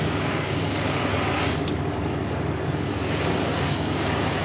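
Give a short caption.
Airbrush spraying paint onto a fishing lure.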